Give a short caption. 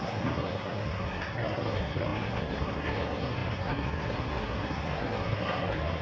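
Liebherr R 974 crawler excavator tracking over rubble, its steel tracks clanking and rattling over the diesel engine.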